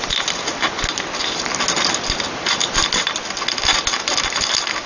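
A toothbrush scrubbing steel springs and drilled brass plugs from a suppressor in a bowl of acetone: irregular scratchy brushing with small metallic clicks and clinks as the parts knock together.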